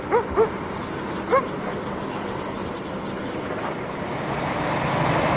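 A dog barks four times in quick succession, then once more about a second and a half later. From about five seconds in, the low rumble of a freight train swells up.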